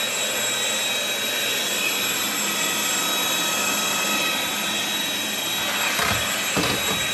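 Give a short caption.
Corded stick vacuum cleaner running steadily, its motor giving a high whine over the rush of suction as the floor head is pushed over tile and a bath mat.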